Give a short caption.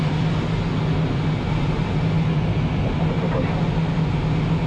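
Steady rush of airflow around a Blaník glider in gliding flight, mixed with wind noise on the microphone, with no engine.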